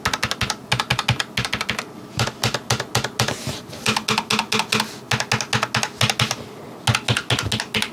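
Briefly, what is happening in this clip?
Typing on a Logitech MX Mechanical keyboard with low-profile linear switches: fast runs of key presses, broken by brief pauses a few times.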